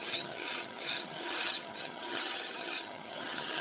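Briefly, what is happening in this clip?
Lathe turning tool cutting into a spinning pale wood blank: a continuous cutting noise with shavings peeling off, over the steady hum of the lathe motor.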